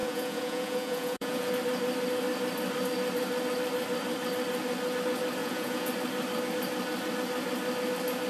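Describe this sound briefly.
Metal lathe running with the power feed engaged while the tool turns down a long metal tube.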